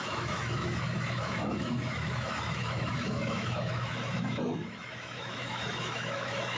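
Diesel engine of heavy equipment running steadily during the loading of a mini excavator onto a self-loader truck, with a few short rising or falling tones over the hum.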